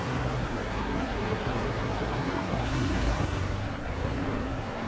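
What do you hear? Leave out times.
City street traffic noise.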